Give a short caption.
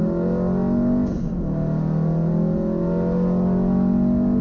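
2004 Subaru WRX STI's turbocharged 2.5-litre flat-four with a Tomei exhaust, heard from inside the cabin.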